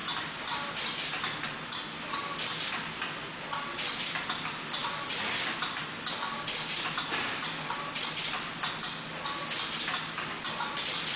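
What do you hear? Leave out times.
Automatic labelling machine running, feeding flat-pack cards along its conveyor past the top and bottom label applicators. It makes a steady hum under a fast, uneven clatter of clicks and clacks.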